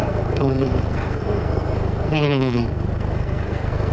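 Steady low wind rumble on the microphone over a scooter's small engine running at low road speed, with two brief snatches of the rider's voice.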